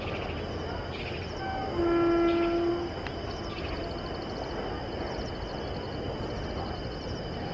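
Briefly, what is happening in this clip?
Steady distant rail and background noise from an approaching electric locomotive.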